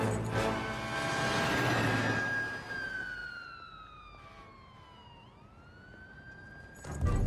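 Fire engine siren wailing as the truck pulls away: one long tone that slides down in pitch, then rises again, coming in as the film score fades out about two and a half seconds in. A sudden loud hit comes near the end.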